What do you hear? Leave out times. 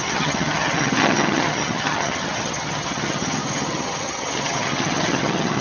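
Diesel trucks, cars and motorcycles passing close by in steady traffic.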